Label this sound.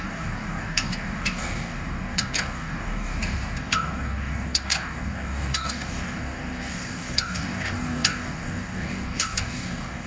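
wrench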